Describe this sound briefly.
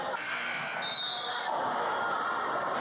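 A basketball bouncing on a hardwood gym floor during play, among players' and spectators' shouts, all echoing in a large gymnasium.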